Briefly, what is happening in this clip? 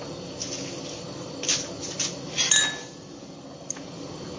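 Metal spoon clinking and scraping against a stainless steel tray as cooked fish flesh is picked off the bones.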